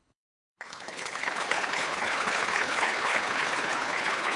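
Applause, many hands clapping in a dense steady patter. It comes in suddenly about a second in, after a moment of dead silence, and swells briefly to full level.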